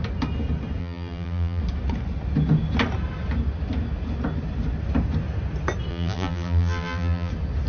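Adjustable wrench clicking against the brass service valve fittings of a split air conditioner's outdoor unit as a fitting is worked open, with several short sharp clicks, over a steady low rumble. The pump-down is complete and no pressure is left in the line.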